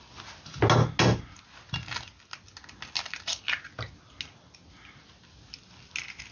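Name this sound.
dough mixing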